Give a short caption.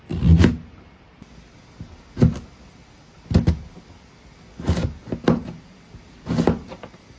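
Chef's knife cutting through raw carrots on a plastic cutting board.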